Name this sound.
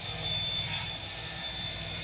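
drill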